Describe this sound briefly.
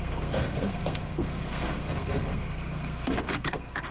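Wires and plastic parts being handled inside a car door: light rustling and ticks.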